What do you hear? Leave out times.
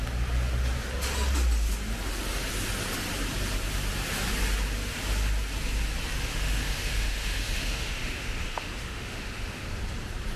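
Street ambience on a wet city street.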